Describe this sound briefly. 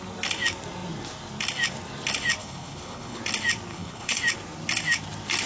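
Cheetah chirping.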